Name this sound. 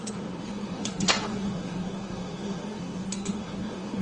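computer keyboard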